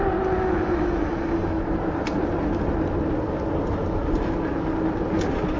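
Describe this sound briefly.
A ridden vehicle on the move.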